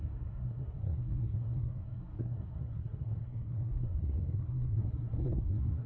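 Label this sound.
rumble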